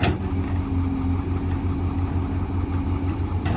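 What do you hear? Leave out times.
Doosan DX300 excavator's diesel engine running steadily while it digs and loads soil, its hum shifting in pitch as the hydraulics take load.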